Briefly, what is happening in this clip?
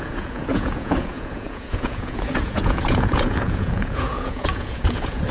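Canyon Torque AL full-suspension mountain bike descending a rough dirt downhill trail, heard from the rider's chest: tyres rumbling over dirt and rocks, with frequent clicks and knocks as the bike rattles over the ground.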